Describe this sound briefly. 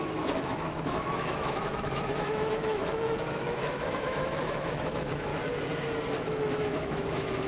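Subaru Impreza 555 rally car's turbocharged flat-four engine under hard acceleration, heard from inside the cabin.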